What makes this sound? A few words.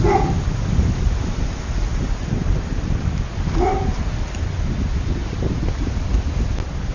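dog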